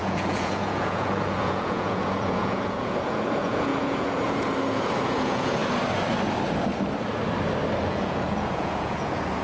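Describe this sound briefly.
Road traffic passing close by: heavy truck engines and cars running, with tyre noise on asphalt. The noise swells and fades as each vehicle goes past.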